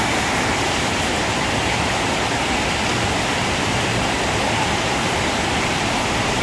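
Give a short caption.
Steady rain falling on trees and foliage, an even, unbroken hiss with no single drops or other events standing out.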